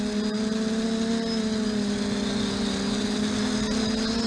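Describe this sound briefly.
Motors and propellers of an FPV aircraft, recorded by its onboard camera, droning steadily in flight with a thin high whine above.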